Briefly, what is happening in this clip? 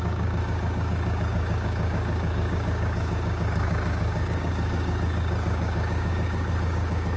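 Tractor's diesel engine idling steadily.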